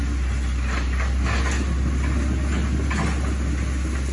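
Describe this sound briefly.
Hitachi Zaxis 110 excavator's diesel engine running steadily at working speed, with scattered short knocks and clanks.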